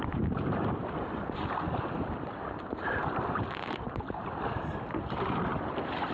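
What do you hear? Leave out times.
Strong wind buffeting a waterproof camera's microphone, with rough sea water surging and splashing around a sea kayak.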